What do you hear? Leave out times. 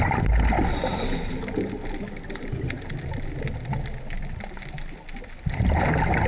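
Scuba diver breathing through a regulator underwater.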